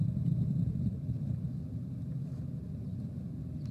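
Wind buffeting the outdoor microphones: a steady low rumble, a little louder in the first second or so.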